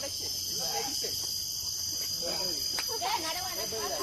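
Insects keep up a steady, high-pitched chorus, with people's voices talking underneath.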